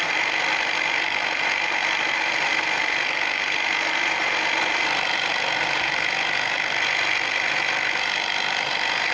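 EGO 56-volt cordless hedge trimmer running steadily, its blades working through a leafy hedge, with a constant high-pitched whine.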